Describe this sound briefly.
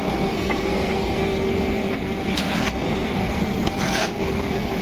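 Sliding table panel saw running steadily with a constant hum, while wooden boards give short sharp knocks and clatters on the table about a dozen times.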